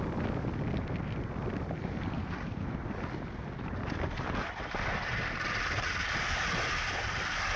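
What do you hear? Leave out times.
Wind buffeting a helmet-mounted action camera's microphone as a skier runs down a steep piste.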